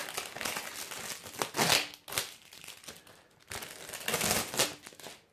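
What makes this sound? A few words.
plastic wrap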